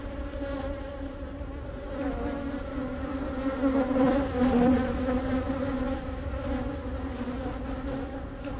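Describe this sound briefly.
Honey bees buzzing in a loud, steady hum close to the microphone, swelling louder a few times as bees fly right at it. The bees are agitated and defensive during the hive inspection.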